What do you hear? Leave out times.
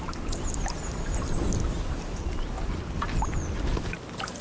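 Canoe paddling: water splashing and dripping off the paddle and lapping against the hull in irregular strokes.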